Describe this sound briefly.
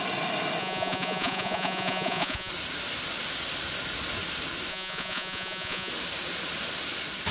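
Steady steam hiss from GWR steam locomotives standing in steam.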